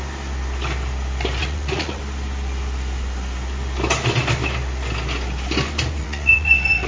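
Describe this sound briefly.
Mini excavator's diesel engine running steadily under load, with repeated metallic clanks and knocks from its bucket and steel tracks as it works in mud to get a thrown track back on.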